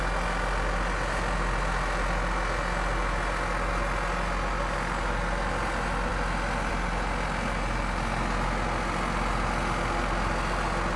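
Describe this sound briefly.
1999 Ford F-Series truck engine idling steadily.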